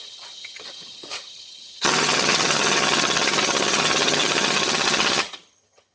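Impact wrench hammering rapidly for about three and a half seconds, then stopping abruptly. It is driving the forcing screw of a ball joint press to push the cap out of a rusted U-joint. A faint steady hiss comes before the hammering starts.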